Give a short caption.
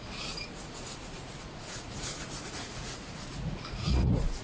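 Fingers rubbing a dry salt, sugar and spice mix into raw mackerel fillets on a wooden cutting board: faint, scattered gritty rubbing and scratching.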